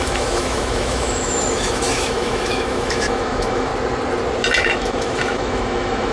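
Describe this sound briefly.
Cashews, almonds and raisins frying gently in a pot, a soft steady sizzle, with a few clinks of a metal slotted spoon against the enamel pot.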